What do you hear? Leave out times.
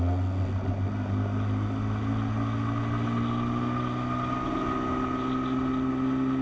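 Motorcycle engine running under the rider at cruising revs.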